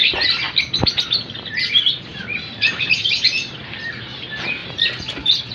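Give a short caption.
A flock of caged Java sparrows chirping continuously, many short calls overlapping, with a few light knocks among them.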